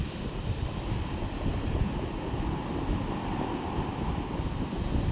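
Waves breaking on a rocky shore, with wind buffeting the microphone as a steady low rumble. The surf swells louder through the middle.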